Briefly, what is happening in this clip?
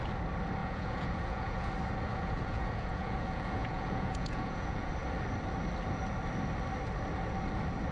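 Steady rumble of wind over the microphone with tyre noise from a bicycle on the move, under a constant hum of several steady tones.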